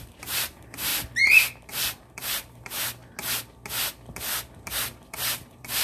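Spray bottle misting water in quick pumps, about two sprays a second in a steady rhythm. A cockatiel gives one short rising chirp about one and a half seconds in.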